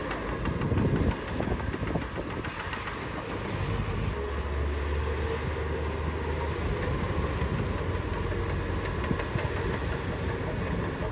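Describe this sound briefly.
Shantui DH17B2 crawler bulldozer's diesel engine running under load.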